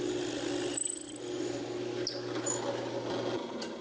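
Drill press running with a 5/16-inch twist bit, boring the cross-pin hole through a hardwood plane body. There is a brief high squeal, rising slightly, about a second in. The motor hum stops near the end.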